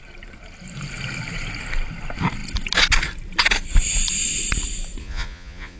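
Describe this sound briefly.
Open-circuit scuba regulator breathing underwater.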